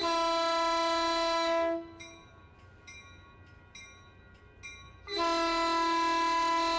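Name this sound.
train horn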